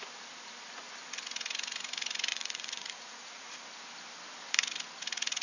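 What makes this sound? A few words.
felting needle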